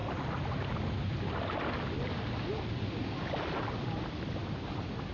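Wind across open lake water, with small waves lapping: a steady low rumble that swells softly twice, about two seconds in and again past three and a half seconds.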